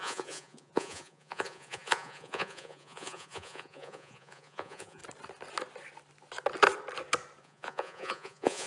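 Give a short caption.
Parcel packaging being torn and crinkled open by hand.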